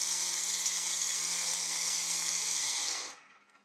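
Electric kitchen combine's grinder attachment running, grinding cocoa beans with a steady motor hum and whir. It is switched off about three seconds in and the motor winds down.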